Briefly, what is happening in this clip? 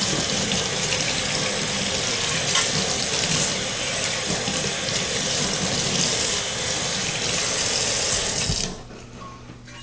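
Kitchen faucet running onto a trumpet being rinsed of soap in a stainless steel sink, a steady rush of water splashing over the brass tubing and into the basin.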